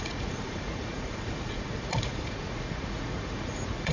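Two sharp knocks about two seconds apart: a driftwood stick striking the head of a freshly caught chum salmon to dispatch it.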